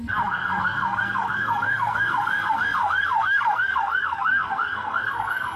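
Police van's siren in a fast yelp, its pitch sweeping rapidly up and down about three times a second, over a low steady rumble.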